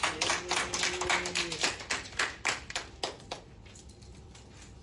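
A small group of people clapping, quick and dense at first, then thinning out and dying away about three and a half seconds in.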